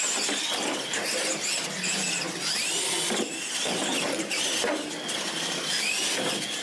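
Brushed electric motors and gearboxes of two RC monster trucks running flat out in a race. The whine starts suddenly and rises in pitch several times as the trucks speed up.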